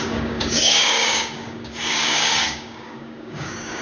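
AXA VARIO 2 traveling-column machining center running with a steady hum, broken by two loud hissing blasts of air, each under a second, and a fainter hiss near the end.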